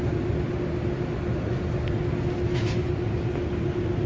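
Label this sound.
rag wiping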